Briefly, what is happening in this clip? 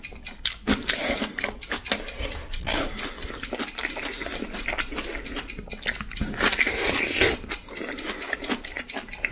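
Loud, close-miked eating of whole-leaf napa cabbage kimchi: wet chewing and crunching of big mouthfuls, a dense run of small clicks.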